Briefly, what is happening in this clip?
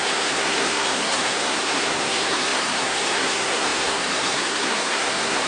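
Heavy tropical rain pouring down: an even, unbroken hiss that holds steady throughout.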